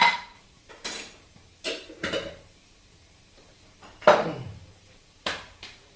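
Metal kitchen utensils and cookware clattering: about eight separate knocks and clinks, each ringing briefly. The first, at the start, and one about four seconds in are the loudest.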